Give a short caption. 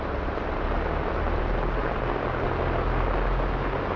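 Heavy rain falling steadily on wet pavement, with a low rumble underneath that comes and goes.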